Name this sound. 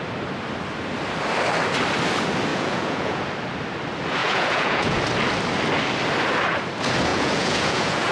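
ocean waves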